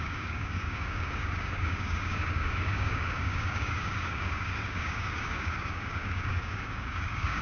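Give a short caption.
Steady rush of wind over a camera mounted on a paraglider's risers in flight: a low rumble with a hiss above it, holding even throughout.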